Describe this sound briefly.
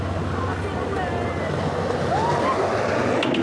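Skateboard wheels rolling over the skatepark surface with a steady hum.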